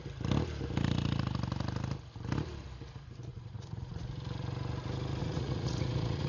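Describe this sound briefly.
1965 BSA Lightning 650 parallel-twin engine, twin carburettors and dual exhausts, running as the bike is ridden out and back, its note growing louder as it nears.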